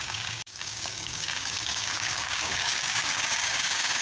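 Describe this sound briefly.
Hot oil in a metal kadai crackling and spluttering.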